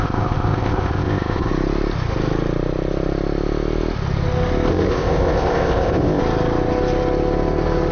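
Motorcycle engine running while riding, the engine note dipping briefly twice.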